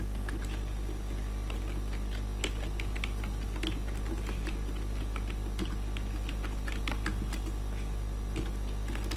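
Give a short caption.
Computer keyboard being typed on: irregular runs of key clicks with short pauses, over a steady low hum.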